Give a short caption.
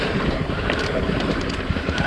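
Mountain bike rolling along a dirt trail: a steady rumble of wind on the microphone and tyres on dirt, with many small clicks and rattles from the bike over the bumps.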